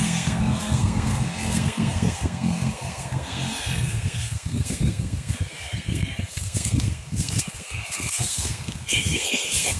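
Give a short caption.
Wind buffeting the microphone in an open field.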